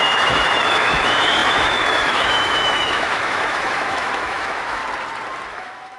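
Crowd applause with a few high tones over it in the first half, fading out gradually towards the end.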